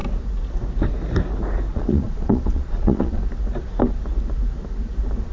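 Hands tearing and crumbling a pasty underwater, heard through a hydrophone: muffled swishing of water over a low rumble, with scattered soft knocks, the sharpest nearly two and a half seconds in and about three and a half seconds in.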